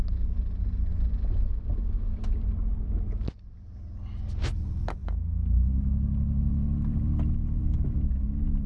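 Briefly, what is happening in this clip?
Truck riding on Rockwell 2.5-ton axles, heard inside the cab while driving: a heavy low rumble and chatter under an engine note that rises and falls several times.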